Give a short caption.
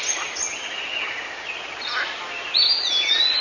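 Small songbirds singing: many short whistled phrases that swoop up and down, several birds overlapping.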